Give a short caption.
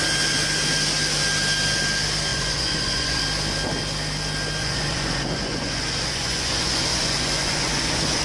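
Fire engine's engine running steadily to drive its pump, a continuous drone with a low hum and a thin, steady high whine.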